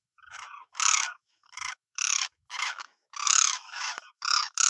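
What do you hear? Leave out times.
A flock of demoiselle cranes calling.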